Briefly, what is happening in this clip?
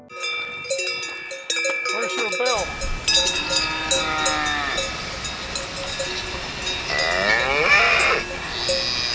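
Cowbells on grazing cattle clanking and ringing, several bell tones sounding together. Three long, drawn-out calls from the animals rise over the bells.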